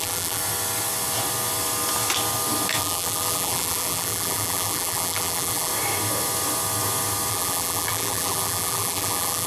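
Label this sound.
gas boiler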